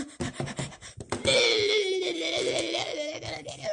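A high-pitched voice letting out one long drawn-out wail that slowly falls in pitch, starting about one and a half seconds in. Before it come a few short clicks and brief vocal sounds.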